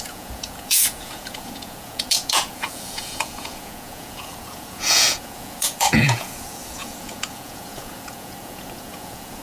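Room tone with a faint steady hum, broken by a handful of short sharp clicks, two of them close together about two seconds in and a pair about five and a half seconds in, and a brief breath-like puff about four and a half seconds in.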